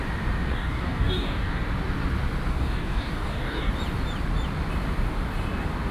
Sec., Dunhua S. Rd., Da’an Dist., Taipei City - Waiting for the green light
Traffic Sound, Bird calls, Waiting for the green light, Separate island